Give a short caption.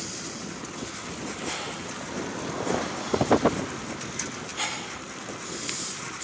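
Wind buffeting the microphone over the rolling noise of a moving bicycle.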